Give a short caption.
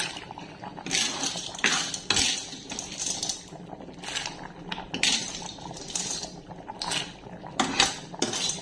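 Snail curry boiling in a metal pan.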